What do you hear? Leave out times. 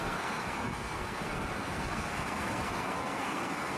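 Wind and rough sea: a steady rush of wind over breaking waves.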